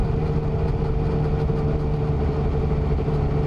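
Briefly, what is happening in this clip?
Yamaha XSR900's three-cylinder engine pulling the bike along at a steady speed. Its note sinks slowly.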